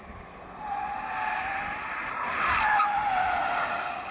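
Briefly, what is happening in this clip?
Hyundai Ioniq Electric's tyres squealing as the car corners hard past on the track.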